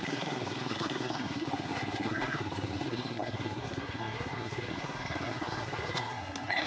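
Small motorcycle engine running steadily with an even, rapid pulse.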